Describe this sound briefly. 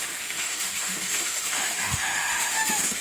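Steady gushing of water running into a koi pond.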